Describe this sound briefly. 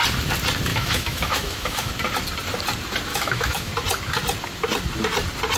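Bolo knives shaving and striking bamboo poles.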